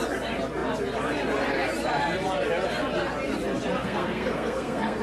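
Crowd chatter: many overlapping voices talking indistinctly at once.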